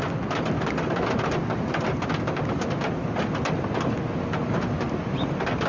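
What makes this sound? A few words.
rain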